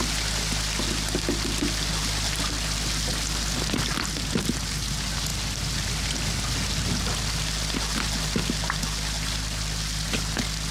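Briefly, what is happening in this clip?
Water from a smashed aquarium trickling and dripping across a floor strewn with debris: a steady hiss over a faint low hum.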